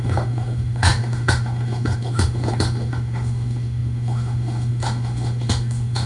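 Morkie puppy chewing and gnawing on a plastic Happy Meal toy: irregular clicks and crunches of teeth on plastic, the sharpest about a second in, over a steady low hum.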